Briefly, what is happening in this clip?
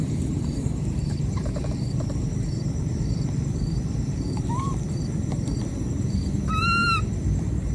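Baby macaque giving short rising calls now and then, often in pairs.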